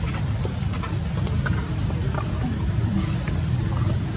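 Outdoor ambience: a steady high-pitched drone over a constant low rumble, with faint scattered clicks.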